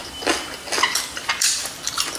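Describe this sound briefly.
A person chewing boneless chicken feet with the tendons left on, close to the microphone: a steady run of wet, irregular smacks and sharp clicks.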